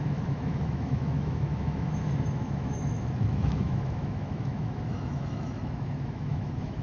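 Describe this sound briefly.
Car running along a town street, heard from inside the cabin: a steady low rumble of engine and tyres.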